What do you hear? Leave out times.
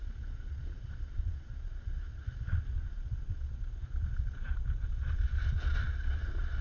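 Snowboard sliding and carving down packed snow, heard through a pole-held action camera: a steady low wind rumble on the microphone with the board's scrape over the snow swelling and fading through the turns.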